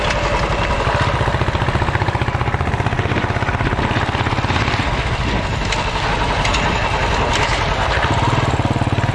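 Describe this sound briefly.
Royal Enfield motorcycle engine running steadily under riding, heard from the pillion seat with wind rushing over the camera microphone.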